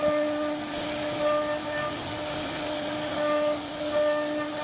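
CNC router spindle running at speed, a steady high whine with a hiss underneath, as its bit carves a wooden door panel.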